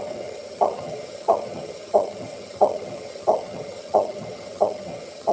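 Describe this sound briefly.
Hoover DYN9144D3X washing machine turning its drum slowly to spread an unbalanced load before spinning.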